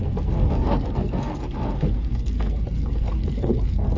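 Wind rumbling on the microphone and water lapping at a small boat, with light clicks from a line-counter fishing reel being cranked in.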